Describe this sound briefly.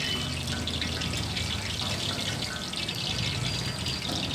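Hot oil sizzling in a kadai as jalebis fry, a steady hiss.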